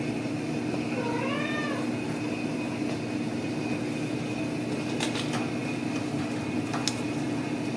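A Ragdoll kitten gives one short meow that rises and falls in pitch, about one and a half seconds in, over a steady background hum. A few light taps follow later on.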